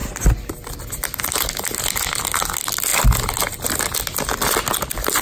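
Wrapper of a trading card pack crinkling and tearing as it is ripped open by hand, a dense run of crackles, with two dull thumps near the start and about halfway.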